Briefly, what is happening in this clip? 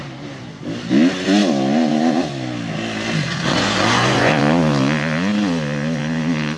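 KTM 250 four-stroke single-cylinder enduro bike engine revving hard, its pitch repeatedly rising and falling through throttle bursts and gear changes on a dirt course.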